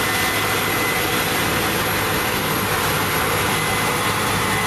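Case IH 9120 Axial-Flow combine harvester running under load while harvesting: a steady engine and machinery drone with a constant high whine.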